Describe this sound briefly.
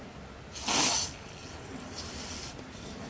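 A short hiss from an aerosol spray can rinsing out a cast-iron hydraulic valve housing.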